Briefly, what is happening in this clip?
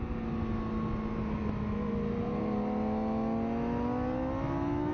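2009 Kawasaki ZX-6R's inline-four engine heard from onboard while lapping a race track, its pitch rising and dropping through gear changes and throttle.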